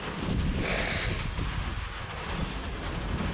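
Wind buffeting the microphone: an uneven low rumble, with a stronger gust about half a second in.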